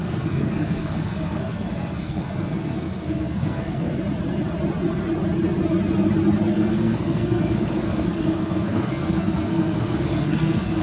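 Boeing 787 Dreamliner's jet engines running at taxi power, a steady rumble with a held low hum that grows a little louder about five seconds in.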